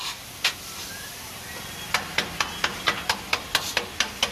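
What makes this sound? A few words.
utensil knocks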